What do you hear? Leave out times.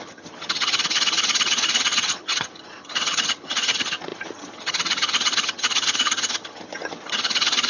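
Raw peeled potatoes being shredded on a metal box grater: quick rasping strokes.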